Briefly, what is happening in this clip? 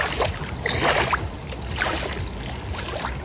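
Wind rumbling on the microphone outdoors, with scattered short rustles and scrapes from handling and moving over the sand.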